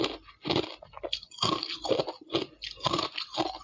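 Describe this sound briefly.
Ice cubes being bitten and chewed close to the microphone: a long, fast run of hard, crackling crunches between the teeth.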